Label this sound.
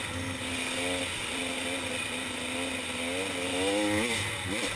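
dirt bike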